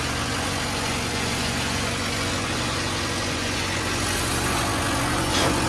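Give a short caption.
Mahindra Yuvo 585 tractor's four-cylinder diesel engine running steadily at about 1500 rpm.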